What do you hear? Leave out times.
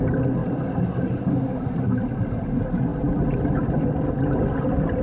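Underwater sound of scuba diving heard through the camera housing: a diver's exhaled regulator bubbles gurgling in surges, over a steady low hum.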